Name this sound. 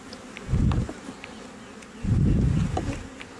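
honeybees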